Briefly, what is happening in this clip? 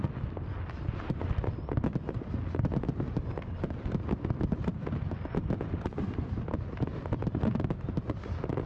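Many fireworks going off at once: a continuous barrage of overlapping bangs, pops and crackling.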